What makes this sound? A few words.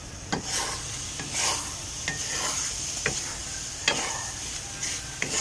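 stirring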